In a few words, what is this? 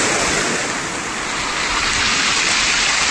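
sea waves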